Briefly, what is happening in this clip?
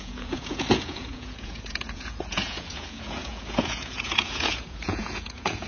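Hand-picking and packing strawberries: irregular clicks and knocks of plastic clamshells handled in a cardboard tray, with rustling among the plants, over a steady low rumble.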